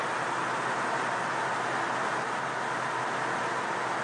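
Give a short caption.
Steady flight-deck noise of a KC-135 Stratotanker in flight: an even rush of airflow and engine noise with a faint low hum underneath, unchanging throughout.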